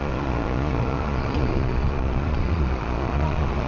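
Steady low rumble and hum of a passenger train standing idling at a station platform.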